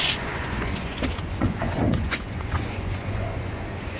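Child sliding down a plastic spiral slide: a brief rubbing hiss as she sets off, then a few dull knocks of her body against the plastic about two seconds in, over a low steady hum.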